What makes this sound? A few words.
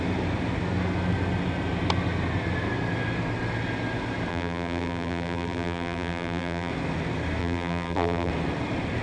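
machinery hum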